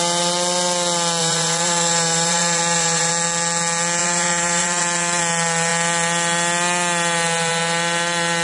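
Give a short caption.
Holzfforma G660 two-stroke chainsaw, a Stihl MS660 clone, running at full throttle on a chainsaw mill with its bar buried in almost 20 inches of cedar.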